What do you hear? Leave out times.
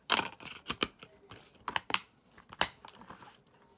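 Plastic DVD cases being handled: an irregular string of sharp clicks and knocks as a disc is fitted into its case and cases are closed and picked up.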